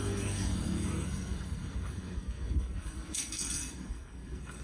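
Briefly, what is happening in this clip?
A road vehicle passes along the road.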